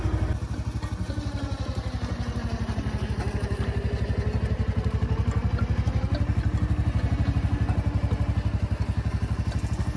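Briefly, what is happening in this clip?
Side-by-side UTV's engine running steadily with an even pulse while the vehicle drags a fallen log.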